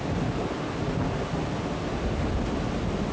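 A loud, steady rushing noise with a flickering low rumble.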